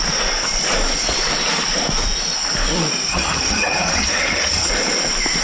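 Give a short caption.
Steady high-pitched drone of forest insects.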